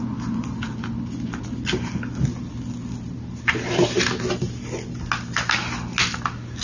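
Plastic protective film on a diamond painting canvas being picked at and peeled back from the glued drill area: quiet crinkling and rustling with scattered light ticks, a little louder from about three and a half seconds in.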